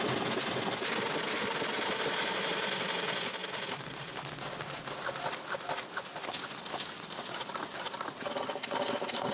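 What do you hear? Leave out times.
Hatchet chopping into a log.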